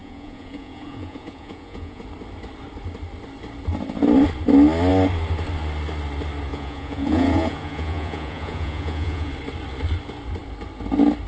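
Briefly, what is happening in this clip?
Dirt bike engine running under way on a rough trail, rising and falling in pitch with the throttle, with several loud revving bursts.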